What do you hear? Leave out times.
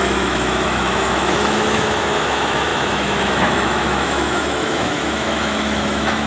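Diesel engines of a wheeled excavator and a Nissan dump truck running steadily, with an even engine drone and no marked revving.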